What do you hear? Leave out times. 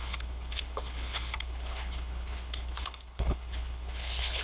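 A steady low hum with scattered sharp clicks, taps and short scratchy rustles close to the microphone.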